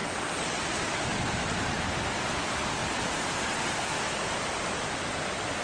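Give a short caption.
Water spilling over a low masonry dam and running across the rock shoals below: a steady, even rush of falling water.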